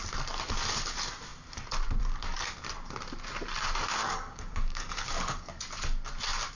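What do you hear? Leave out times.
Upper Deck hockey card packs and their box being opened by hand: wrappers ripping and crinkling, with the rustle of cards and packaging in uneven bursts.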